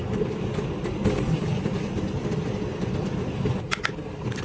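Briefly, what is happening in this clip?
Hands handling cosmetics packaging: cardboard boxes and plastic blister packs crinkling, tapping and clicking in scattered clusters over a steady low rumble.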